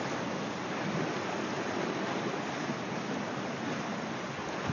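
Steady wash of wind and small sea waves against a rocky shore, an even hiss with no distinct events.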